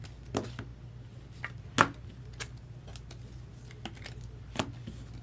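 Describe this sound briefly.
Trading cards and their plastic holders being handled and set down on a table.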